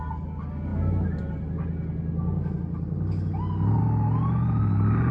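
Hummer H2's V8 engine rumbling as it drives slowly past. About halfway through, a siren wail from one of the custom Hummers sets in, rising and then slowly falling.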